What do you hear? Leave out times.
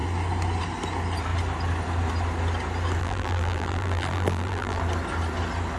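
Bulldozer's diesel engine running steadily under load with a deep low throb, with scattered metallic clicks and knocks over it.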